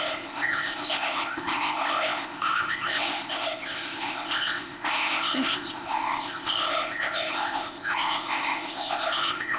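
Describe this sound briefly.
A large, excited flock of greater flamingos calling without pause, many honking calls overlapping into a steady clamour.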